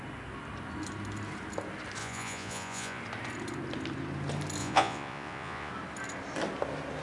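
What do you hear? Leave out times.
A handbag's metal chain strap jingling and rattling as a person moves and sits down.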